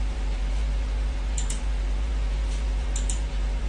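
Computer mouse clicking: two pairs of quick clicks, the second about a second and a half after the first, over a low steady hum.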